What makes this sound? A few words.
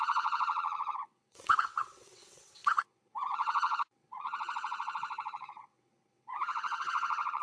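owl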